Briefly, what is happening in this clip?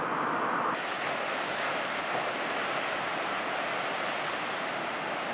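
Heavy ocean surf breaking on an outer reef: a steady rush of wave noise with wind on the microphone.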